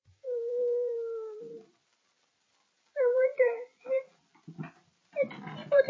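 A girl's high-pitched voice crying: one long, steady wail about a second long, then after a pause broken, tearful vocal sounds in the last few seconds.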